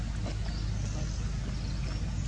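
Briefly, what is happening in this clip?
Steady low rumble, with faint high chirps now and then.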